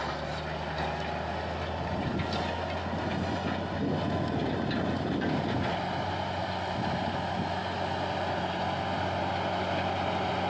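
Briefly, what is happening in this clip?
Large tractor's diesel engine working steadily under load as it pulls a wide cultivator through the soil.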